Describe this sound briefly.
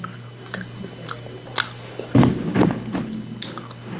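Close-up chewing of a chewy Lemonhead and Friends candy.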